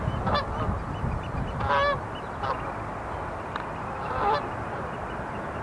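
Geese honking faintly, about four short calls spread over a few seconds, the one about two seconds in the loudest.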